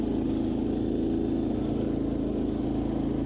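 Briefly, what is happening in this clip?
Predator 212cc single-cylinder four-stroke engine on a Craftsman GT5000 riding mower, running steadily as the mower is driven along.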